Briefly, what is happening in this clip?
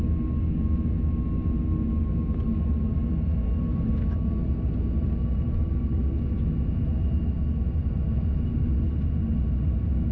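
A high-wing jet airliner's engines running steadily at taxi power, heard from inside the cabin: a dense low rumble with a steady whine over it.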